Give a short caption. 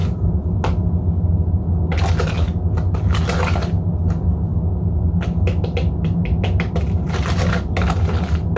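Wire whisk beating butter, sugar and salt into a creamy paste in a plastic tub, the wires clicking rapidly against the sides in spells with short pauses. A steady low hum runs underneath.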